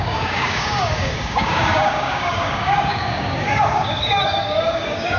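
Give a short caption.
A basketball bouncing on a hardwood gym floor, with voices of players and spectators calling out, all echoing in a large gym. Brief high squeaks of sneakers on the floor come now and then.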